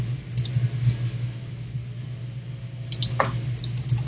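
A few faint computer mouse clicks, a pair about half a second in and a cluster near the end, over a steady low hum.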